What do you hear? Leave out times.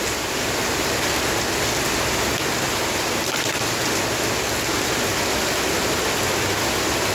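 Steady hiss of background noise, with a couple of faint clicks later on.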